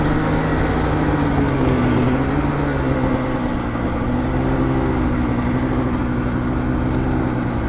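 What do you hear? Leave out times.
Polaris SKS 146 snowmobile's two-stroke engine running under way.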